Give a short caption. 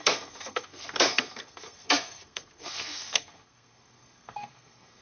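Hard plastic parts of a Brother MFC-J425W inkjet printer clicking and knocking as they are handled and pressed into place.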